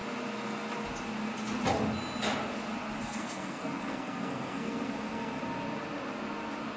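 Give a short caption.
Steady hum inside an elevator car.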